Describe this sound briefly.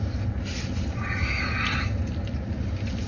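Steady low rumble of a vehicle engine idling, heard from inside the cab.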